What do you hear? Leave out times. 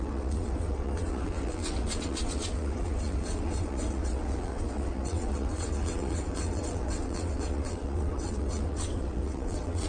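Kitchen knife scraping scales off the skin of a black cod steak on a wooden cutting board, in runs of quick, scratchy strokes.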